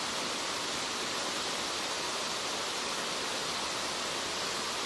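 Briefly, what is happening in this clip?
Crabs frying in masala in a wide pan, giving a steady, even sizzling hiss.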